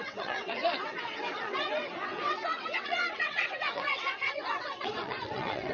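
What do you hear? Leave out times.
A crowd of people talking and shouting over one another in a heated dispute. Many voices overlap, with no single speaker standing out.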